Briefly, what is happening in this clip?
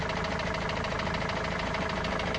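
Opel Vivaro's 2.5-litre diesel engine running with a continuous, rapid knock, "like a hammer". It is an internal engine fault whose cause the owner cannot trace.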